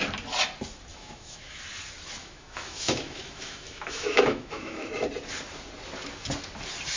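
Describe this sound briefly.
Pots and small kitchen appliances being knocked and shifted about on pantry shelves by a toddler's hands: irregular clunks, knocks and rattles at uneven intervals.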